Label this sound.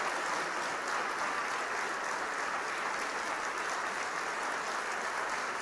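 applause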